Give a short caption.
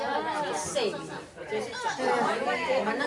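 Many people talking at once: a steady babble of overlapping conversation, with no single voice standing out.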